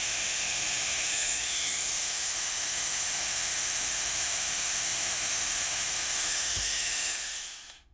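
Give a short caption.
An electric sanding tool runs steadily against the steel blade of tailor's shears, resurfacing it to take out pits and discoloration.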